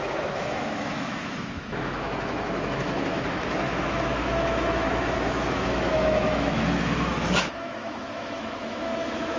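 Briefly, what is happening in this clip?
Diesel intercity coaches driving past at speed, engine hum and tyre noise rising and fading. Several short passes are spliced together, so the sound changes abruptly several times, with a sharp click at one cut.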